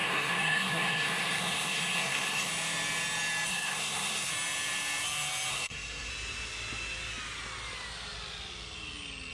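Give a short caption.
Handheld angle grinder cutting a porcelain marble-look tile.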